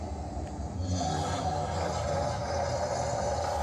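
Gas flame jets roaring from the mouths of a giant fire-breathing dragon sculpture, a loud steady rumble that swells about a second in.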